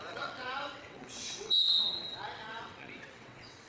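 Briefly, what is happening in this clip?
Echoing sports-hall sound during a goalball match.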